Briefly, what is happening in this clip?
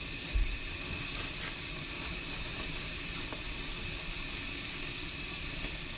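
Strips of bacon sizzling on the grill grate of a propane camp stove.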